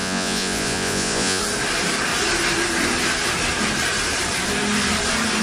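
Steady rushing hiss of water running in a dog's bath tub.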